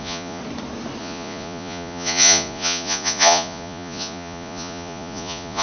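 Screws rattling in a small plastic cup as it is picked up and moved: a burst of sharp clicks lasting about a second and a half midway, then a single light knock near the end.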